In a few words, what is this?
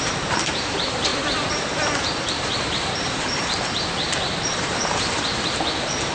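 forest ambience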